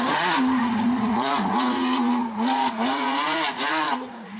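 Porsche 911 GT3 rally car's flat-six engine held high in the revs, its pitch wavering up and down as the throttle is worked through a slide, with several short bursts of tyre squeal. The engine note drops back about four seconds in.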